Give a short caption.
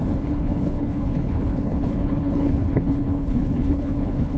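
Tractor-trailer cab noise at highway cruising speed: a steady engine drone with low road and tyre rumble.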